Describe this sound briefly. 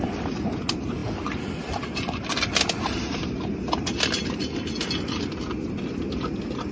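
A dog eating dry food from a stainless steel bowl: faint, irregular crunching and chewing, with small clicks of kibble and teeth against the metal.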